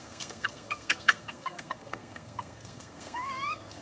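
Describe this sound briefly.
Baby long-tailed macaque crying: several short, thin, high whistle-like calls, some rising and some arched, in bouts, the distress crying of an infant denied the chance to nurse.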